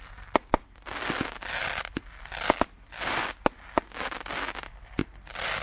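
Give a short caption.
Keller 'Grande Finale' compound fireworks battery firing its finale.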